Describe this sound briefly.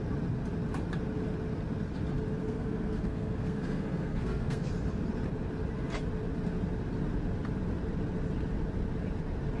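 Airbus A380 taxiing, heard from inside the cabin: its Rolls-Royce Trent 900 engines running at low taxi thrust as a steady rumble with a steady whine through it, plus a few faint clicks and rattles.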